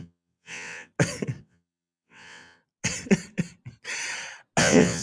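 A man's short, breathy vocal bursts close to a microphone, about six of them with pauses between, coughing or breathy chuckles rather than words.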